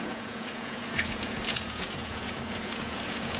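Steak searing in hot olive oil in a cast iron skillet: a steady sizzle with a few sharp crackles of spattering oil.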